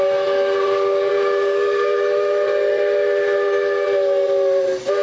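A ship's steam whistle sounding one long blast, several tones together in a steady chord, faltering in short breaks near the end.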